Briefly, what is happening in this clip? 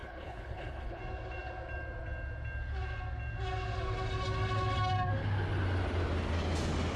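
Level-crossing warning bell ringing steadily while a VIA Rail passenger train approaches.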